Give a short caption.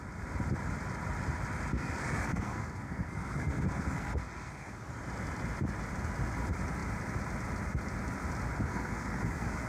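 Steady road and wind noise inside a moving car: tyres and air rushing, with a few small knocks and ticks.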